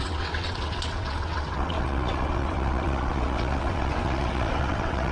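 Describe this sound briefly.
Boom concrete pump truck's diesel engine running steadily: a low, even drone.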